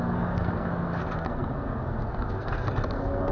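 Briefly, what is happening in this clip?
Car engine heard from inside the cabin at circuit speed over a steady rush of tyre and wind noise.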